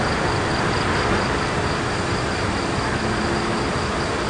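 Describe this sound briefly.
Steady outdoor background rumble and hiss, with a faint, rapidly pulsing high tone.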